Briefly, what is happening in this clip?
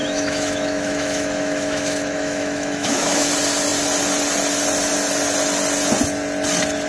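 Kärcher K5 Compact pressure washer running steadily, with a steady motor-and-pump hum under the hiss of water jetting from a rotating surface-cleaner attachment onto wet paving.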